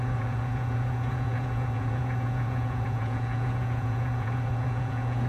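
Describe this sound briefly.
Hyundai Hit-160M CNC lathe running through a program: a steady mechanical hum with a strong constant low drone and a thin steady whine above it.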